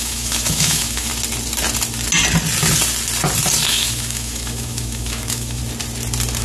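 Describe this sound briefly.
Chicken tenders sizzling in hot oil in a stainless steel skillet as metal tongs lift them out, with sharp clicks of the tongs against the pan.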